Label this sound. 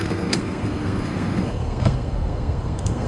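computer mouse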